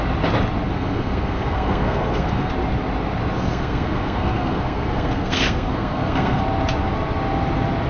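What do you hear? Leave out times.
Keihan 8000-series electric train running along the line: a steady rumble of wheels on rail.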